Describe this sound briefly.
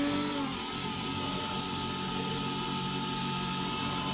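Hercus PC200 CNC lathe running, its spindle motor giving a steady whine over a low hum.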